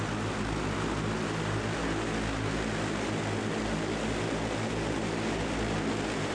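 Volocopter VoloDrone, an electric heavy-lift multirotor drone with 18 rotors, hovering low. Its propellers make a steady droning hum over a rushing whoosh of air.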